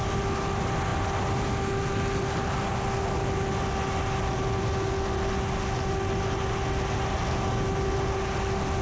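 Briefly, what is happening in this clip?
Radio-controlled model airplane's motor and propeller heard from on board in flight: a steady drone that holds nearly one pitch, with wind rushing over the airframe-mounted microphone.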